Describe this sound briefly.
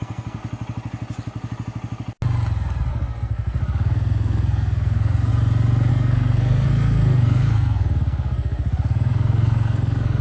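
Motorcycle engine running steadily.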